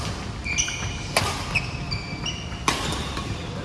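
Badminton rally: three sharp racket strikes on the shuttlecock about a second and a half apart, with shoes squeaking briefly on the wooden court floor between them.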